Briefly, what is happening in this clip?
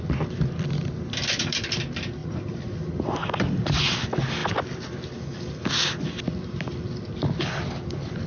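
Aluminium foil crinkling and tapping as gloved hands set raw meatballs down on a foil-lined baking tray: scattered sharp crackles and taps at uneven intervals, with quieter rustling between.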